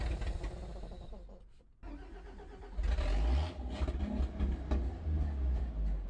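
1949 White WB-20 Super tow truck engine being cranked by its starter in two goes, with a short break about one and a half seconds in; the second go is louder and heavier. The engine is cold and does not stay running.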